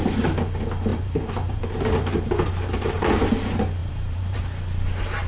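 Someone rummaging through craft supplies for a ribbon: scattered soft clicks and knocks of things being handled and moved, with one sharp knock nearly three and a half seconds in.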